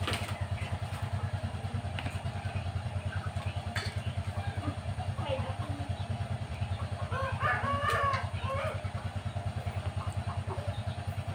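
A small engine idling with a steady, fast low throb throughout. A rooster crows about seven and a half seconds in, and there are a few light clinks near the start and about three and a half seconds in.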